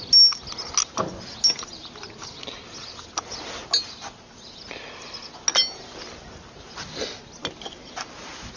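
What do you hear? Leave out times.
Metal clinking and clicking as truck air-compressor parts and hand tools are handled.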